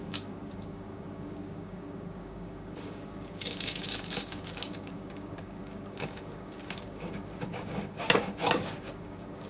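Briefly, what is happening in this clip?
Crisp baked baklava pastry crackling as a knife and fork cut and pull it apart on a china plate, with the metal cutlery clinking and scraping on the plate.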